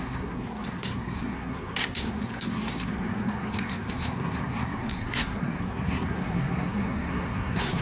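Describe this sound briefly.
Kitchen scissors snipping away a king crab's gill filaments: irregular sharp snips and clicks of the blades on the shell, over a steady low hum.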